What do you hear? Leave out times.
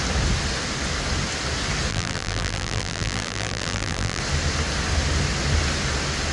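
Hurricane rain and wind: a steady hiss of heavy rain over a constant, unsettled low rumble.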